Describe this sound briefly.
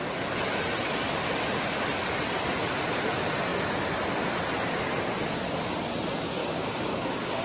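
Waterfall rushing steadily, a continuous loud hiss of falling water splashing onto rock and into the pool below.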